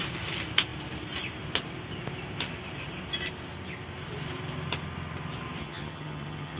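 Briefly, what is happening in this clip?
Wood fire crackling in a clay mud stove, with sharp, irregular pops as the wood burns and corn cobs roast in the embers.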